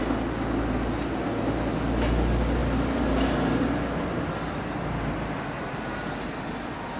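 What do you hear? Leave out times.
City street traffic with Helsinki trams passing: a steady low rumble of trams and road vehicles.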